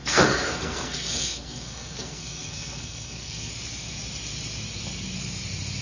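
Water spraying from a pistol-grip hose nozzle onto a wet dog in a grooming tub. The spray comes on with a rush about half a second in, then runs as a steady hiss.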